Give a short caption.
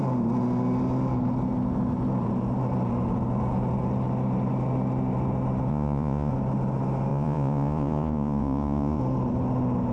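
Formula Junior race car's engine heard onboard, running hard under load.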